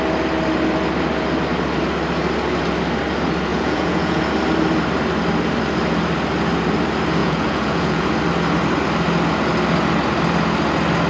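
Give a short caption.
Truck engine running at a steady speed under road noise, with no shifts or revs; the sound grows slightly louder in the last part.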